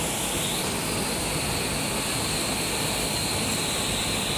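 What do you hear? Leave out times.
Steady factory machinery noise: a continuous loud hiss over a low hum, even throughout, with a few faint ticks.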